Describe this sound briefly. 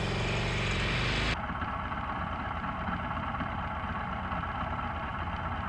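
Motorcycle engine running under way, its pitch rising slightly.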